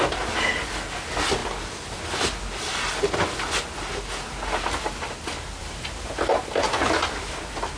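Rustling and brushing of a zebra mascot costume's fabric as it is pulled up over the shoulders and adjusted at the collar: a string of short scrapes, with a louder cluster about two-thirds of the way through.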